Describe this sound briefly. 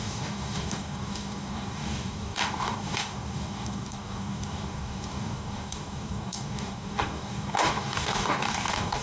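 Scattered clicks and taps of a small screwdriver and hands on a laptop's plastic bottom cover as its screws are refitted.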